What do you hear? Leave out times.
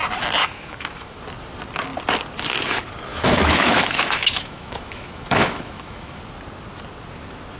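Irregular crackling, tearing and rustling bursts as the purple bracts of a banana flower are peeled and snapped off by hand, with a few sharper snaps.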